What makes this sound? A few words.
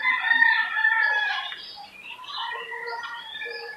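rooster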